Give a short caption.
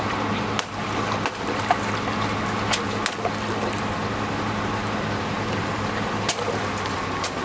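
Water balloons bursting under a slowly rolling car tyre.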